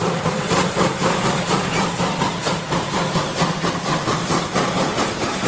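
Ty2 steam locomotive pulling a passenger train away, its exhaust chuffing in a regular beat with steam hissing, as the coaches roll past with wheels clacking over the rail joints.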